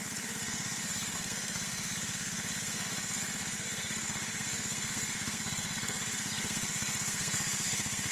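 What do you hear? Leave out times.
Engine of a 7.5-inch-gauge ride-on switcher locomotive running steadily at low speed, with an even, rapid pulse, getting gradually louder as it comes on.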